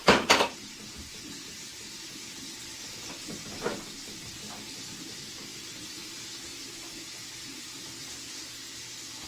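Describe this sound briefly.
Scattered knocks and clatters of hard objects being handled over a steady background hiss.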